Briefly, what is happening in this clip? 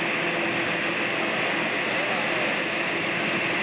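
Steady drone of the ventilation blowers that keep an air-supported sports dome inflated, an even rushing noise with a low steady hum under it.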